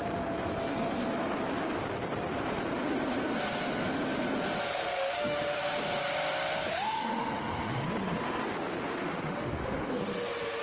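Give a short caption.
FPV flying wing's electric motor and propeller whining, heard from the onboard camera over a rush of wind.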